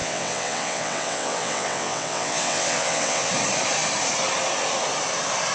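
Ocean surf breaking on a sandy beach, a steady rushing noise with no pauses.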